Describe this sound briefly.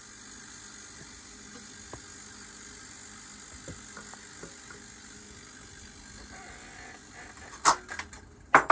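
Ball valves on a homemade vacuum chamber's lid being handled.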